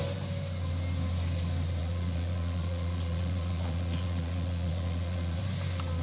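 Komatsu hydraulic excavator's diesel engine running hard and steadily under load as the machine works through thick mud, with a steady whine above the engine note. A short knock right at the start.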